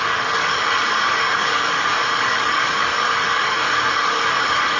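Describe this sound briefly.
SuperFlow SF-1020 flow bench's commercial fans running, pushing air through the exhaust port of a 12-valve Cummins cylinder head: a loud, steady rush of air and fan noise.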